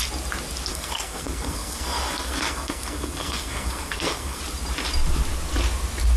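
Close-miked chewing of crispy breaded fried food, with scattered crunches and wet mouth clicks. A few dull low thumps stand out from about five seconds in.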